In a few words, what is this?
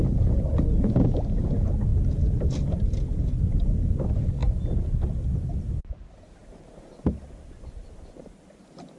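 wind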